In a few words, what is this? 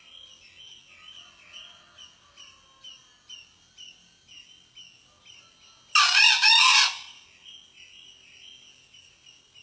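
junglefowl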